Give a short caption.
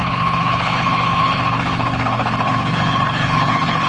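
Kamov Ka-26 helicopter hovering low and close, its two radial piston engines and coaxial rotors running. A steady high whine sits over a dense low drone.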